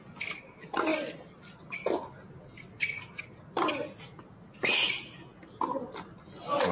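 Tennis rally on a hard court: a serve, then sharp racket-on-ball hits and bounces, roughly one a second. A man's voice starts talking near the end.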